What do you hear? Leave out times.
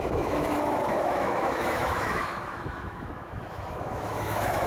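Highway traffic passing.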